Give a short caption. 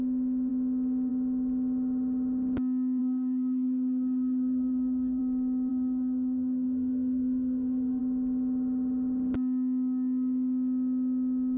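A single steady low tone held unchanged throughout, a soundtrack drone.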